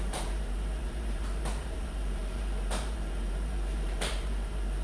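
Four sharp slaps from jumping jacks, about one every 1.3 seconds, over a steady low hum.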